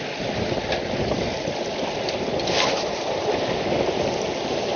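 Choppy water lapping and slapping against the hull of a small boat drifting at anchor, with wind rumbling on the microphone.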